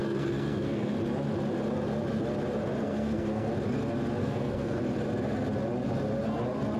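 Toyota Tacoma drag truck's swapped Supra inline-six engine idling loudly and steadily as the truck rolls slowly.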